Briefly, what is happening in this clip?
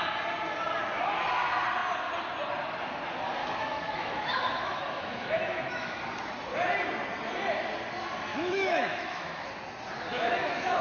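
Crowd of children and adults talking and calling out at once, echoing in a large gymnasium, with occasional sharp thuds.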